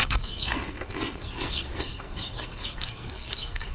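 A bite into a crunchy puffed snack stick, with a loud crunch right at the start, then open-mouthed chewing, a run of small crackles that slowly grow quieter.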